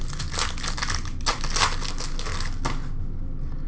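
Hockey card pack wrapper crinkling as it is torn open by hand, a run of crackling for about three seconds that dies down near the end.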